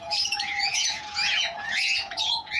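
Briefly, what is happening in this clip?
Several lovebirds chirping and chattering without pause: a dense stream of short, high, squeaky calls.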